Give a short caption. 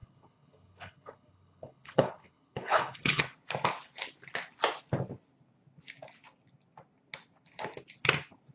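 Trading-card boxes and packaging being handled and torn open by hand: an irregular string of short crinkling, tearing and rustling sounds.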